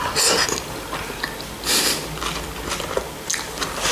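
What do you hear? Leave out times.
Close-up chewing of a mouthful of fresh vegetable salad (cucumber, tomato and onion), wet mouth sounds with scattered sharp crunches.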